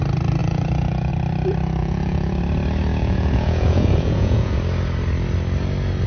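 Motorcycle engine running steadily while riding, its note shifting briefly about three and a half seconds in.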